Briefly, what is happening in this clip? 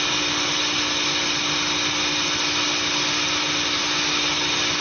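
Automatic submerged-arc light-pole welding machine running: a steady machine hum, with one strong constant tone over an even hiss, and no knocks or changes.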